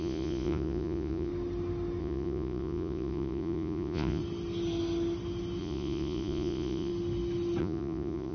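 Truck-mounted IMT service crane's hydraulics running with a steady whine, broken by three sharp clicks about three and a half seconds apart as crane functions switch on and off.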